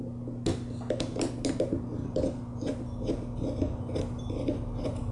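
Small irregular metal clicks and scrapes of a flat screwdriver unscrewing a lawn mower carburetor's main jet, with a pick pressed against the jet's threads in the carburetor body, starting about half a second in. A steady low hum runs underneath.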